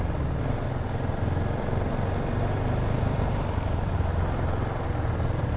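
Sport motorcycle engine running steadily at low road speed, a continuous low hum heard from the rider's seat.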